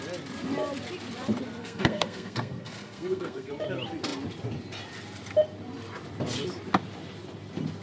Recordist: Saso Puckovski
Description: Close to the supermarket entrance. People in line talking, scanning sounds and groceries being bagged. Recorded with ZOOM H2N Handy Recorder.